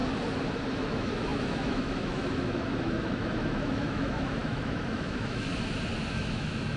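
Rubber-tyred Mexico City Metro train moving slowly along the platform, giving a steady loud rumble and motor hum. A higher hiss joins about five seconds in.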